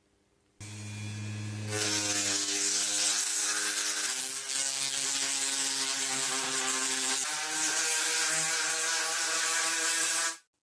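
Rotary multi-tool with a sanding bit running at high speed against a braided copper-wire cuff: a low hum as it starts about half a second in, then a steady whine over a gritty hiss. The pitch shifts twice, and it cuts off suddenly near the end.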